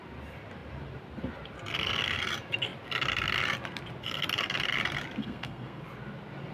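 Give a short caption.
A small blade scraping along a dry slate pencil in short strokes, shaving off its powdery surface.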